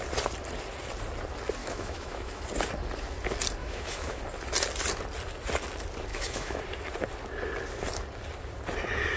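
Footsteps walking over dry grass and pine litter on a forest floor, soft irregular steps about once a second, with a low steady rumble underneath.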